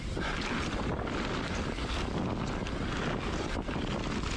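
Mountain bike (a 2020 Rocky Mountain Instinct BC) riding down a rough trail: steady wind noise on the camera's microphone over the rush of the tyres on dirt. Frequent short knocks and rattles come from the bike as it rides over the rough ground.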